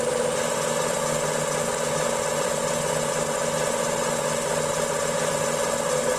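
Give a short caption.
X2 mini milling machine running under CNC.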